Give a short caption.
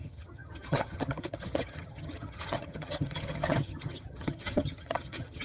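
Cardboard product packaging being handled: a sleeve slid off and a lid lifted from a rigid box, with irregular taps, knocks and rustling.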